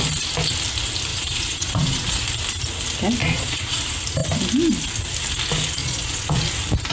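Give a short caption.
Diced pork belly sizzling in oil in a frying pan, stirred with a wooden spatula that clicks and scrapes against the pan now and then.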